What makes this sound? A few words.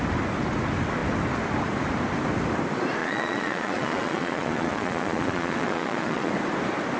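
wind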